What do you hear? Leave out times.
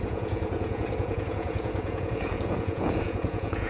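Royal Enfield Classic 500's single-cylinder engine running steadily under way on a motorcycle ride, with no change in revs.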